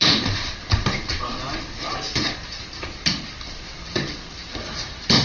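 A ball being struck by hand in play: about six sharp slaps and knocks, roughly a second apart, the loudest just after the start and another strong one near the end.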